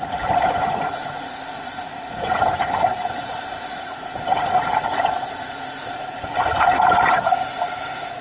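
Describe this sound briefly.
Underwater diver breathing through his breathing apparatus.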